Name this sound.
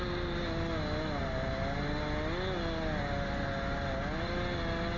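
chainsaw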